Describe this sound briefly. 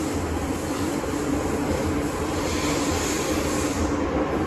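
MTR Island Line M-Train running through the tunnel, heard from inside the carriage: a steady rumble of wheels and traction equipment.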